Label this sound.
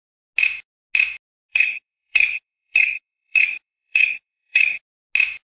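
metronome click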